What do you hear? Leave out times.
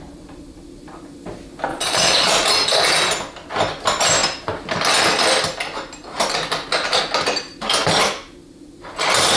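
Metal hand tools clattering and clinking in irregular bursts, with a few single sharp knocks, as tools are handled and sorted.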